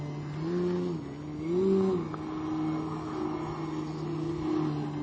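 Extreme Flight 78-inch Extra radio-controlled aerobatic plane's motor and propeller, the throttle blipped up and down while the plane hangs in a hover. The pitch rises about a second in and higher again about two seconds in, then holds steady.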